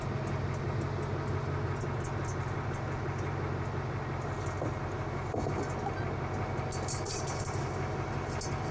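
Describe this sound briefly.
Scattered metal clicks and light clinks of a snap hook and chain being fastened to a stainless steel float ball.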